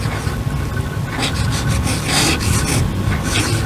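Pen scratching on paper in a series of short strokes as a signature is written; faint, with a low steady hum underneath.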